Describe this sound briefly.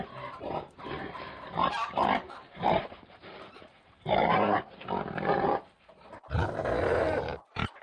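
Domestic pigs grunting in short bursts.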